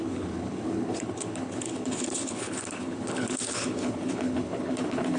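Copper tape being laid and pressed onto a paper card with the fingers: soft rustling, crinkling and small scratches of fingertips on tape and paper, with a few brief louder rustles.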